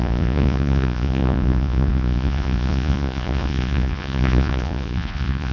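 Off-road vehicle engine running while riding, with heavy wind buffeting on the microphone.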